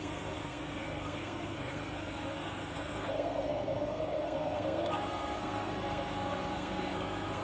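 Electric motors and gearboxes of a Huina 1550 RC excavator whirring steadily as the boom and arm move and the upper body swings. The whine changes pitch about three seconds in and again about four and a half seconds in, as a different motion starts.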